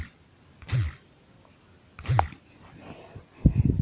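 Four soft thumps about a second apart: handling noise from fingers tapping the phone's touchscreen, picked up by the phone's own microphone.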